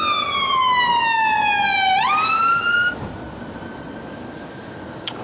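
Emergency vehicle siren wailing: a long, slow fall in pitch, then a quick rise, cutting off about three seconds in.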